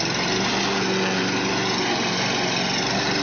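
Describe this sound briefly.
Victa Super Mulcher walk-behind lawn mower's Briggs & Stratton engine running steadily under load while mowing.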